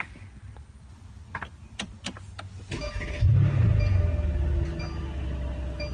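A few sharp clicks, then the 2016 Mercedes-AMG S63's twin-turbo V8 cranks and fires about two and a half seconds in, with a loud flare of revs that eases into a steady idle, heard from inside the cabin. A short high chime repeats about once a second once the engine is running.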